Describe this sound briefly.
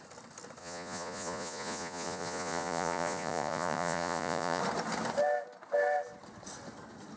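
Miniature steam locomotive running with a passenger train, its chuffing and wheel noise steady and rising and falling as it passes.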